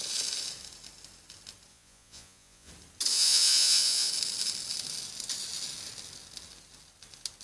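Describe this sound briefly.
Solder wire melting against a hot soldering iron tip, sizzling in short hissing spells.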